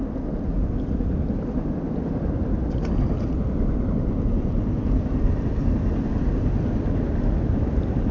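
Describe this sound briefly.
Steady wind buffeting the microphone.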